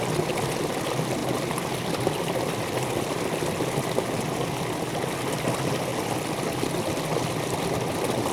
Rieselfelder, Lietzengraben, Berlin Buch, Deutschland - small weir of ditch Graben 38
water flows in dirch Graben 38 over a small weir direction Lietzengraben.
(Tascam DR-100 MK3)